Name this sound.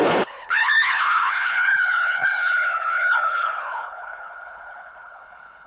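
scream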